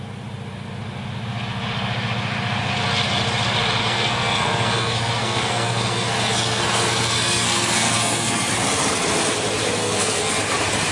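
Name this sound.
freight train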